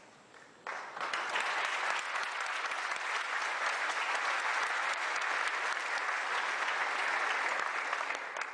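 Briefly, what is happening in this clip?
Audience applauding in a large hall.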